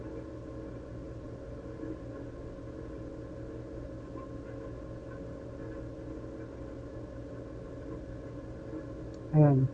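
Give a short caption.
Steady low background hum of a quiet room, with a couple of faint clicks.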